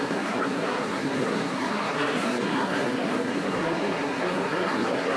Oxford, Oxfordshire, Reino Unido - Cornmarket Street
Oxford, Oxfordshire, UK, 14 August 2014, ~14:00